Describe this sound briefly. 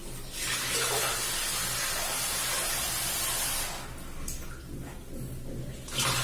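Water running from a bathroom tap into a large latex balloon stretched over the spout, a steady hiss as the balloon fills.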